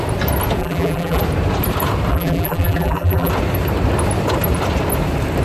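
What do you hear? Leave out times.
Low, steady rumble of a slow-moving vehicle and road noise, with scattered light clicks and knocks.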